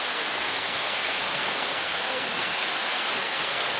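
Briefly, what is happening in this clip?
Waterfall with a steady rush of falling water, a dense, even hiss.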